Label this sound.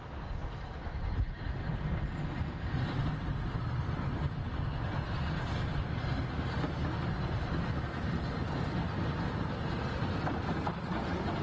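steam train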